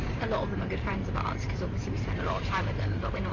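Steady low rumble of a car's cabin on the road, under a woman's voice talking.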